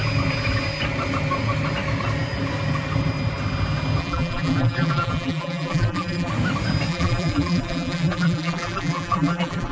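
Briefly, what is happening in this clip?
TwoTrees SK1 CoreXY 3D printer running a print. Its stepper motors give short squealing chirps that change pitch with each quick move of the print head, over a few steady high tones.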